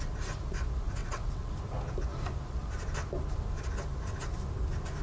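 Sharpie felt-tip marker writing on paper: a faint run of short, irregular scratching strokes as numbers are written, over a steady low hum.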